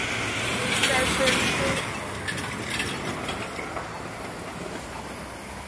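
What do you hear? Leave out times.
Street traffic at a town intersection.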